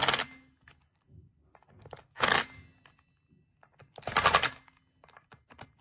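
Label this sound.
impact driver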